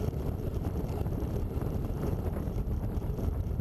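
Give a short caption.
Steady wind rush on the microphone of a camera riding on a moving bicycle: a dense, unbroken low rumble with no engine note.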